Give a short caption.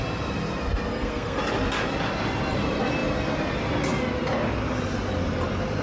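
Distant heavy machinery running with a steady low hum, with a few sharp knocks and faint high squeals.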